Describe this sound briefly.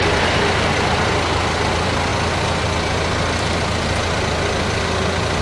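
Electric multiple-unit train (SNCB MS08 Siemens Desiro ML) passing over a level crossing.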